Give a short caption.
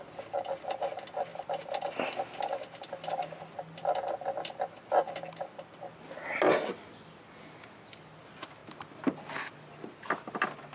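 Hand ratchet wrench clicking in quick runs of strokes.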